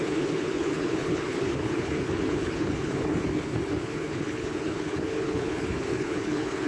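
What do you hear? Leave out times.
Drying blowers of a Christ tunnel car wash running at full blast over the car: a loud, steady rush of air.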